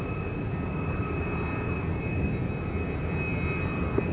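Engine of a large radio-controlled model T-45 jet running steadily, with a steady high whine over a deep rushing noise. A short click sounds near the end.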